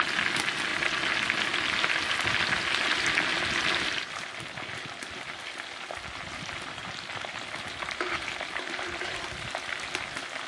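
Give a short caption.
Chicken frying in hot oil in an iron kadai: a continuous sizzle with scattered sharp pops.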